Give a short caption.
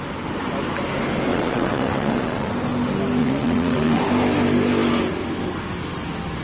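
Street traffic.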